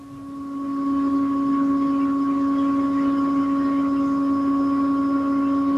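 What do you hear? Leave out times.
A steady low tone at a single pitch.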